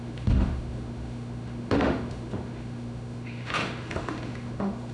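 Two sharp knocks about a second and a half apart, the first with a heavy low thud, then a softer brief rustle near the end, over a steady low hum.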